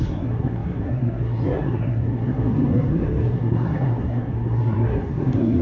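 Tiny newborn kitten mewing several short, thin, high cries while being handled, over a steady low hum.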